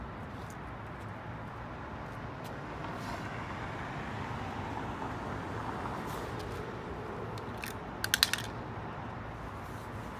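Steady street traffic noise that swells as a car passes in the middle. About seven and a half seconds in comes a quick clatter of four sharp clicks from spring clamps being handled on the concrete pavement.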